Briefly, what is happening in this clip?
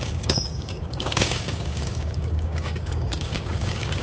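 Irregular light knocks and clicks with some rustling, over a low steady background, with a few short high-pitched squeaks.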